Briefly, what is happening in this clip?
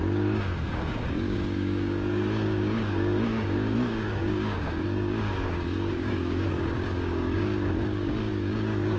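Dirt bike's single-cylinder four-stroke engine running at low, fairly steady revs, its pitch wavering up and down a little.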